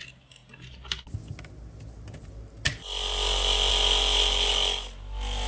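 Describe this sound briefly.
Light mechanical clicking and rattling of small parts.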